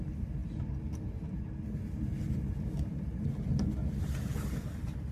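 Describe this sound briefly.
Steady low rumble of an express passenger train running at speed, heard from inside the carriage, with scattered clicks from the wheels on the track.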